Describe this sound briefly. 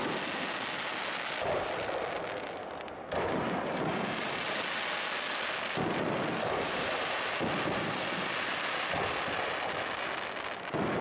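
Aerial firework shells bursting in a dense barrage, one burst running into the next with crackle in between.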